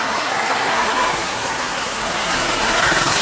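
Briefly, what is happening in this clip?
A car passing on a wet street.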